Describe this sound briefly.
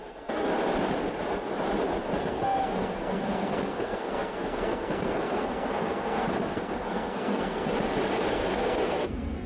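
Train running: a steady rumble of wheels on track.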